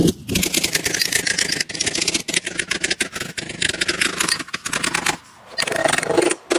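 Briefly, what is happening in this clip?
Body hammer tapping rapidly against a dolly, rolling a steel door skin's hem flange over the door frame.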